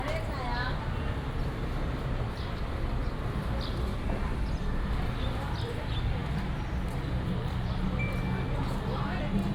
Zhongzheng Rd., East Dist., Chiayi City - Walking on the road
Walking in the traditional market, Traffic sound, Bird sound
Chiayi City, Taiwan, 18 April 2017